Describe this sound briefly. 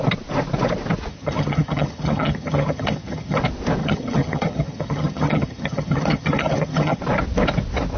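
Four-jaw lathe chuck being adjusted with a chuck key.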